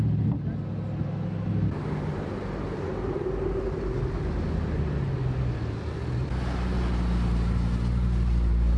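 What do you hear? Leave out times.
Car engines running and revving, with the pitch of the engine note shifting up and down several times.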